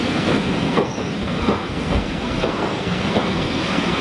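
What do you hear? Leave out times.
Railway passenger coaches rolling past close by.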